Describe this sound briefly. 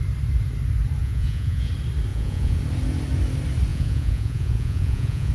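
Steady low outdoor rumble.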